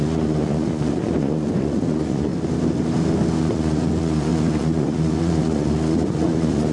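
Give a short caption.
Motorboat engine running steadily at cruising pace.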